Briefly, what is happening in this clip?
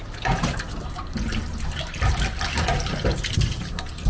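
Dishes being washed by hand at a stainless steel kitchen sink: tap water running and splashing over a bowl, with scattered knocks and clatter as dishes are handled in the sink.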